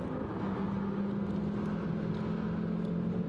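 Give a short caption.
Inside the cabin of a Volvo street car with a five-cylinder turbo engine under hard driving: a steady, loud engine note over road and wind noise.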